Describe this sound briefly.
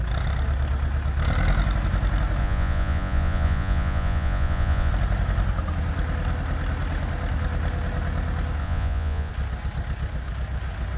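Small farm tractor's engine idling with a steady rapid low pulsing.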